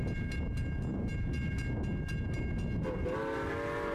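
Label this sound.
steam whistle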